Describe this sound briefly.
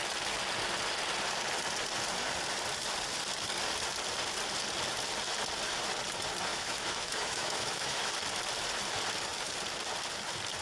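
Wind-driven sand pelting a car's windshield and body in a sandstorm, heard from inside the car as a steady dense hiss of striking grains.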